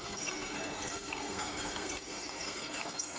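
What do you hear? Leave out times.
A team of black draught horses clip-clopping on asphalt as they pull a brewery wagon, their chained harness jingling, with irregular hoof strikes.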